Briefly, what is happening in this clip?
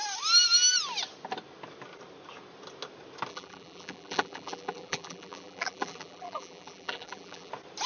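Small corded rotary tool with a cut-off wheel spinning at high speed and cutting into a camera tripod head. The high whine dips and recovers in pitch again and again as the wheel bites under load.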